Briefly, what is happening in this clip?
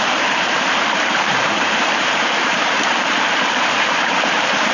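A stream flowing, an even rush of water that holds steady throughout.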